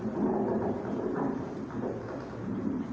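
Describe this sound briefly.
Microphone handling noise.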